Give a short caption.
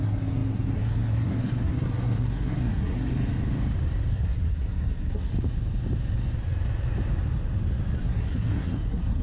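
Single-cylinder engine of a Bajaj Avenger 160 Street motorcycle running steadily at riding speed, with road and wind noise.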